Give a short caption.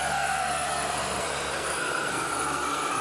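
Jakadofsky 5000 gas turbine and tandem rotors of a large RC Chinook model helicopter in flight: a steady high turbine whine over the beat of the rotors. It is loudest as the model passes close, with the sound sweeping in pitch.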